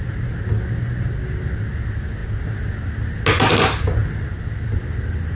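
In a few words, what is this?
object clatter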